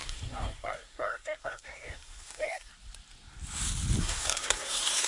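Footsteps brushing through tall dry grass, with a quick run of about ten short, rising-and-falling high calls in the first half and a few more near the end.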